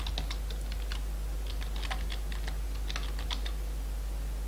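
Typing on a computer keyboard: several quick runs of keystrokes with short pauses between them, over a steady low hum.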